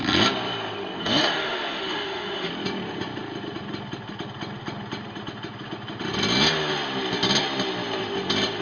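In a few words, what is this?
motorcycle engine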